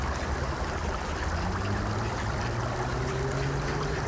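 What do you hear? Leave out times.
Shallow stream rippling and trickling over rocky shallows in an even, steady wash.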